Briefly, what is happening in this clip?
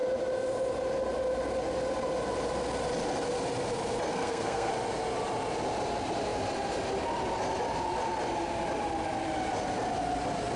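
BART train pulling into the platform and slowing to a stop.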